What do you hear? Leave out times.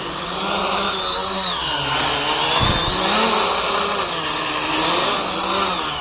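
XK X350 quadcopter's motors and 8-inch carbon propellers buzzing in flight, getting louder as it comes in close, the pitch wavering up and down with throttle changes.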